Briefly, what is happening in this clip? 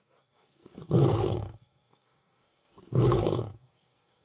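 Lion roaring.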